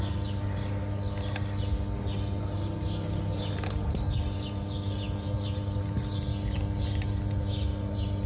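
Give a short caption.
Small birds chirping over and over, each call a short falling chirp, over a steady low hum, with a few sharp clicks.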